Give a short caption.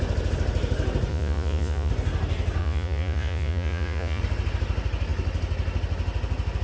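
Yamaha NMAX 125 scooter's single-cylinder engine idling steadily, a rapid even pulsing that does not change.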